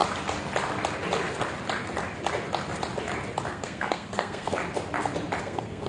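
Scattered applause from an audience, individual hand claps heard separately and irregularly, several a second.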